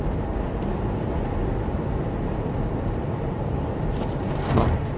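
Steady engine and tyre noise of a car driving on a snow-covered road, heard from inside the cabin, with a brief louder bump or rustle about three-quarters of the way through.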